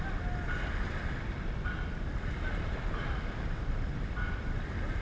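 Steady low wind rumble on the microphone, with a few faint short high tones now and then.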